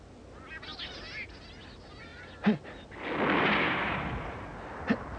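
Staged pyrotechnic explosions: a sharp bang about two and a half seconds in, followed by a long rushing blast, then more sharp cracks and another blast near the end. A brief wavering high sound comes about half a second in.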